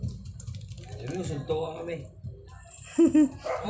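Indistinct chatter of several people in a small room, with a short, loud two-part sound about three seconds in.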